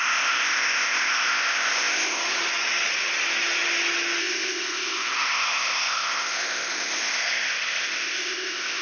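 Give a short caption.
Electric plunge router running and cutting along a plywood edge: a loud, steady high whine and rush of cutting.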